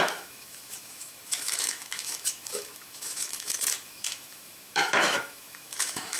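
Clear plastic bag crinkling in several short rustling bursts as it is handled and snipped open with scissors.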